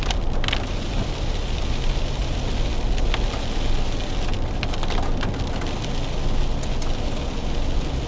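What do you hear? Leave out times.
Vehicle driving at about 30 mph on a rain-wet road, heard inside the cabin: a steady low rumble of engine and tyres with hiss from the wet asphalt, rain on the windshield and a few short sharp taps.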